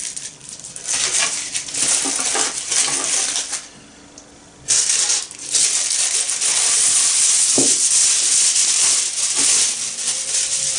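Aluminium foil crinkling and rustling as it is handled and wrapped around chicken drumsticks, with a short pause about a third of the way in.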